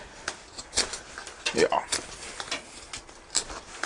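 A large folding knife's steel blade carving dry hazel wood: a string of short, sharp shaving cuts at an uneven pace, about two a second, as chips come off the stick.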